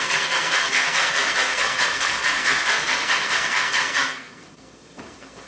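Carrot being grated on the fine side of a stainless box grater: quick, even rasping strokes, about five a second, that stop about four seconds in.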